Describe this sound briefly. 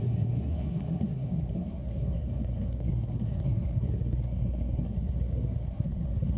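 Motorcycle engine running on the move, its note rising and falling several times, over a steady rush of wind noise.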